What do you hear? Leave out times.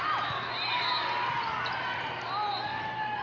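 Busy indoor volleyball hall: many overlapping voices of players and spectators calling out, with scattered ball hits and bounces from the courts, over a steady low hum of the hall.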